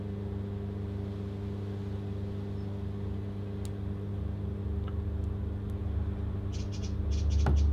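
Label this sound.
electrical hum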